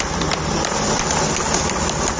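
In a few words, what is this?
truck engine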